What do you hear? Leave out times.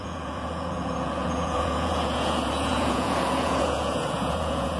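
Crane Carrier (CCC) garbage trucks driving by on a street: engine and road noise swell as one truck passes and fades.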